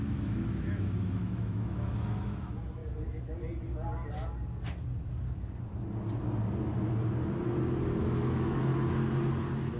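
Race car engines running steadily in the pit area, a continuous low drone, with a single sharp knock about four and a half seconds in.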